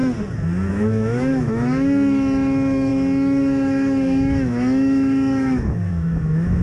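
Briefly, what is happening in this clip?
Snowmobile engine running under way through deep snow.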